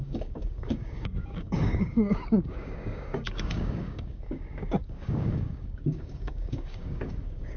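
Fishing boat's engine running with a steady low rumble, under irregular knocks and clicks from bait being cut and hooks baited on deck.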